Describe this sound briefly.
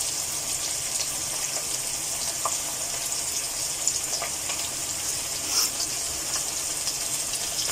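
Sliced onions and whole spices frying in oil in a non-stick wok: a steady, gentle sizzle with scattered small pops.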